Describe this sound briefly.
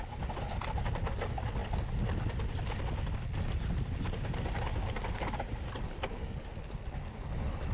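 Mountain bike ridden over rough ground, with rattling clicks and knocks from the bike.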